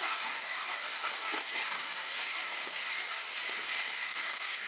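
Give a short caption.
Small waves lapping and slapping against the hull of a boat, giving light, irregular knocks over a steady wash of water and wind.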